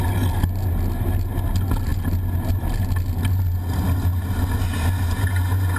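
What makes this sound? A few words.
wind noise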